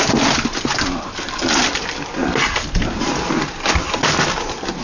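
Cardboard shipping box being opened and rummaged through: irregular rustling and scraping of cardboard and packing, with one sharp crack about four seconds in.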